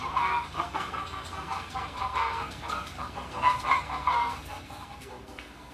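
Chickens clucking: a run of short, irregular calls, loudest about three and a half seconds in, then tailing off near the end.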